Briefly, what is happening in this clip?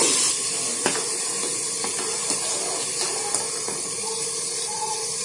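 A steel ladle stirring and lightly clicking against an aluminium cooking pot over a steady hiss from the stove and the simmering pot.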